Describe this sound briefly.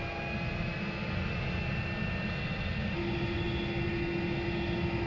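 CNC router spindle with a 1/8-inch bit spinning up and cutting a wooden slab on a 3D roughing pass.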